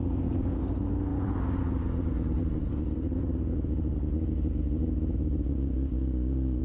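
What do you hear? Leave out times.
Kawasaki Z800's inline-four engine running as the motorcycle is ridden, slowed and brought to a stop.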